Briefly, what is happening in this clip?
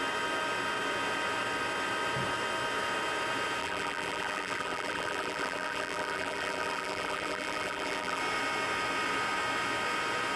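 Embossing heat tool blowing steadily with a constant whine, melting shimmery embossing powder on a stamped card.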